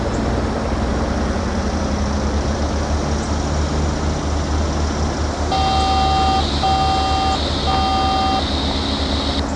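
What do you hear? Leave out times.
Steady low engine rumble.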